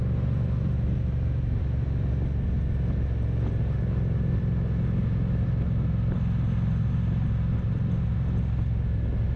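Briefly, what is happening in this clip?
A motor vehicle's engine and road noise during a ride, loud and steady, holding an even speed with no revving or gear changes.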